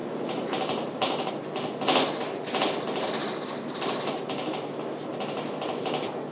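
Steady low hum of a ship's machinery under way, with a run of irregular clicks and rattles that is loudest about one and a half seconds in.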